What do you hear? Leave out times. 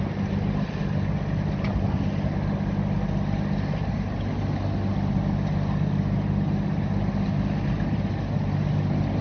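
Boat engine running steadily under way, with wind and water rushing past.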